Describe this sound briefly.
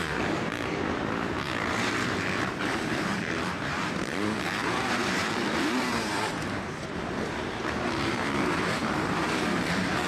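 Four-stroke supercross dirt bike engines revving hard and backing off, with pitch rising and falling repeatedly as the bikes accelerate out of corners and over jumps.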